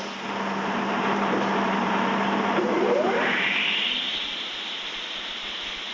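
Circular table saw switched on and spinning up. Noise builds about half a second in, and a whine rises steeply in pitch between two and a half and three and a half seconds in. It then holds as a steady high whine with the blade at full speed.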